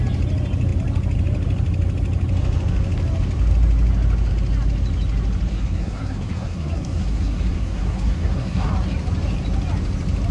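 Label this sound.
boat engine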